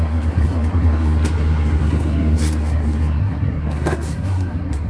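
Steady low rumble of motor traffic on a nearby main road, slowly fading, with a few faint clicks and scrapes of a knife cutting open a cardboard parcel.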